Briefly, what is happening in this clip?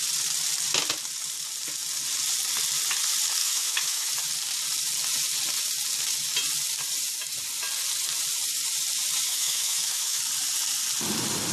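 Fiddleheads and chopped garlic sizzling steadily in hot oil in a cast iron pan, stirred with a wooden spoon.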